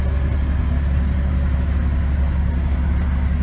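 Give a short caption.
John Deere self-propelled forage harvester running steadily under load as it chops standing corn for silage, its engine and cutterhead a deep drone heard from inside the cab.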